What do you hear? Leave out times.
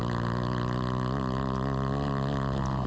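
Grass kart engine running at racing speed, its revs rising and falling continually as it works around the track.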